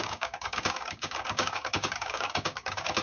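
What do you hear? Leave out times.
Fast typing on an IBM Model M keyboard.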